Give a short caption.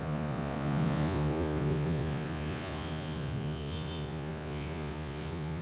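Road traffic passing close by.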